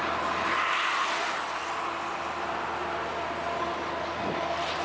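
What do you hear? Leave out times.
Scania R 420 truck heard from inside its cab while cruising on the highway: a steady diesel engine drone mixed with tyre and road noise and a constant whine.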